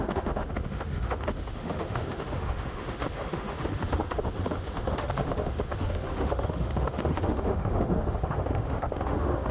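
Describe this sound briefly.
Yamaha 50 hp outboard motor pushing a small fibreglass boat at speed, running steadily, mixed with wind buffeting the microphone and water rushing past the hull.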